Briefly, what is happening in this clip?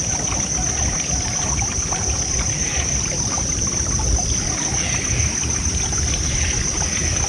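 Wind rumbling on the microphone under a steady high-pitched drone, with scattered short chirps throughout.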